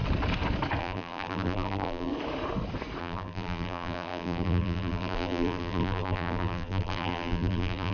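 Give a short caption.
Mountain bike descending a dirt downhill trail at speed: wind buffeting the head-mounted GoPro's microphone, tyres rumbling on the dirt and the bike rattling and knocking over bumps.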